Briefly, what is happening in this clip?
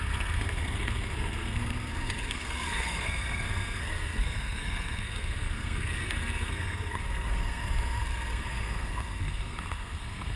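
Low motorcycle engine rumble under wind rushing over the camera's microphone, swelling and easing as the bike rides along.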